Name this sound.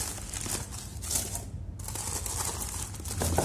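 tissue paper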